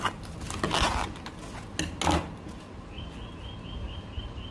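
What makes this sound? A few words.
scissors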